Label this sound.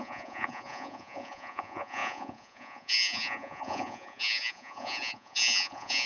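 seabird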